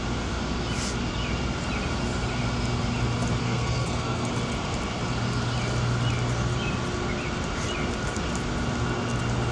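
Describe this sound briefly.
Steady outdoor city hum, like distant traffic and air-conditioning units.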